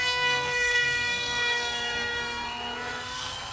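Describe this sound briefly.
Mini Horten RC flying-wing model plane's motor and propeller running in flight: a steady buzzing whine whose pitch wavers a little as the plane banks and passes.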